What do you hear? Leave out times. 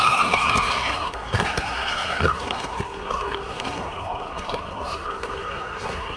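Electric motor and geared drivetrain of a 1/10-scale Element RC rock crawler whining, the pitch rising and falling with the throttle as it crawls over rock.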